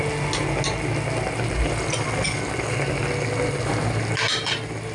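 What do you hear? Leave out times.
A pot of chicken adobo simmering, bubbling steadily, with scattered small clicks.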